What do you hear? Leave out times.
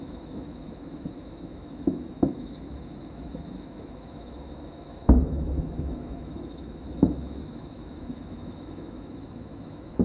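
Distant aerial fireworks shells bursting about 3 km away: about a dozen booms at irregular intervals.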